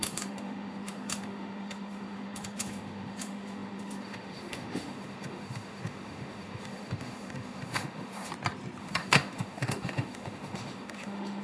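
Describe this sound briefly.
Light metallic clicks and clinks of a wrench and metal parts as a twin-cylinder air compressor pump is put back together.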